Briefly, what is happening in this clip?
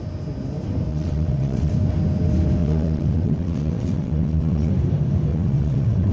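Tatra T6A5 tram running along the rails, heard from inside the passenger car.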